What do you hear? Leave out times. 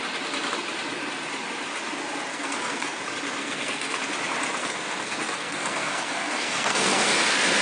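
Steady mechanical noise of a running tomato sorting and packing line, with conveyors carrying the tomatoes.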